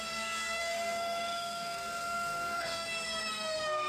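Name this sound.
electric motor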